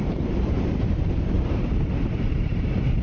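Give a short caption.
Wind buffeting the microphone of a helmet camera on a moving motorcycle, over the bike's engine.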